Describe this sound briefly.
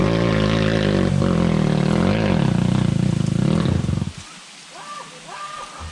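Dirt bike engine revving hard, its pitch rising and falling over and over as the throttle is worked.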